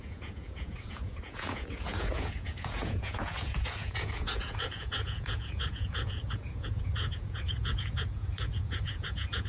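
Shiba Inu panting, quick short breaths in an even rhythm, with a few louder rustling sounds about one and a half to three and a half seconds in.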